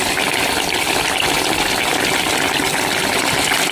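Peri peri chicken bubbling in its pan while its liquid cooks down, a steady low hiss with many small crackles.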